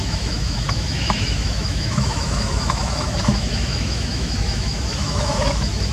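Insects droning steadily on one high note over a low rumble, with a few faint short animal calls about two seconds in and again near the end.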